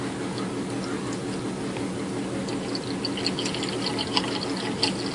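White vinegar poured from a plastic jug into the open PVC tee of an air conditioner condensate drain line to clean out the clogged pipe: a faint trickle and splash that picks up about halfway through, over a low steady hum.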